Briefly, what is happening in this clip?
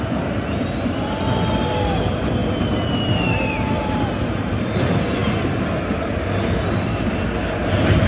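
Football stadium crowd chanting.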